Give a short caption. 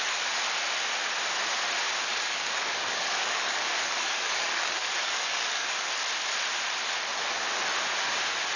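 Heavy monsoon downpour pelting a corrugated metal patio roof and pouring off its edge: a loud, steady, dense hiss.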